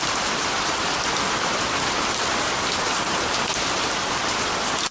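Steady rain falling, with scattered light raindrop ticks; the sound cuts off abruptly near the end.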